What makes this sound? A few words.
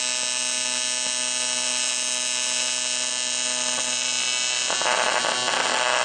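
welding arc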